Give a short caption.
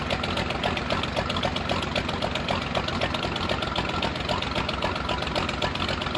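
Percival Prentice's six-cylinder de Havilland Gipsy Queen piston engine idling with its propeller turning.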